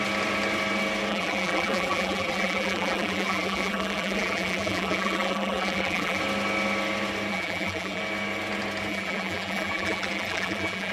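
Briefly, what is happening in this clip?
A small metal lathe running steadily with a hum.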